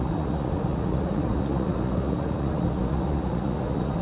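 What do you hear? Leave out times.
Airliner cabin noise during descent: a steady, unbroken low rush of engines and airflow, with a faint high steady tone above it.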